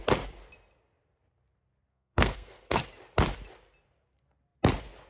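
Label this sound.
pistol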